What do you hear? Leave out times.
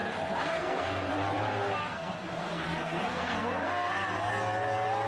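Several speedway sidecar outfits' engines racing around a dirt oval, revving up and down together as they run through the corners.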